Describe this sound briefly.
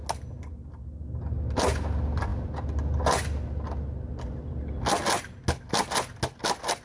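Nerf N-Strike Elite Rampage blaster clicking as it is worked: a few scattered sharp clicks.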